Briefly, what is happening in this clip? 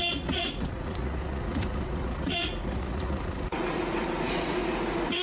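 Car horn honking in short toots heard from inside the car.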